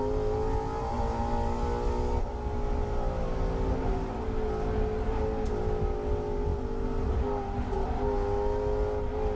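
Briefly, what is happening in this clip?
Race-prepared Ford Mustang engine heard from inside the cockpit at speed on track, its pitch repeatedly climbing under acceleration and dropping at gear changes.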